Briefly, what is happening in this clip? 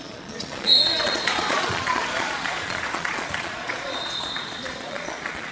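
Basketball game in a large reverberant hall: a ball bouncing on the tile court amid players' and spectators' voices.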